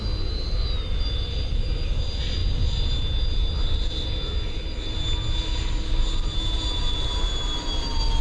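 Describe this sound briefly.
Electric ducted fan of a 50 mm EDF RC model jet whining in flight overhead.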